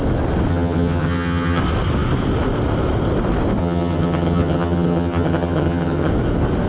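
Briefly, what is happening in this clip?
Motorcycle riding along at a steady cruising speed: a continuous engine drone mixed with wind rushing over the microphone.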